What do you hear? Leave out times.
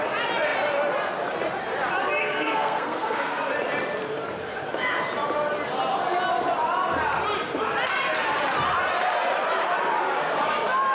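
Spectators in a large hall shouting and calling out during a boxing bout, many voices overlapping.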